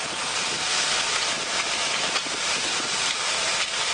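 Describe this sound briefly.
Pan mixer's rotating paddles churning a damp sand-and-cement mix: a steady, hissy scraping with scattered faint clicks.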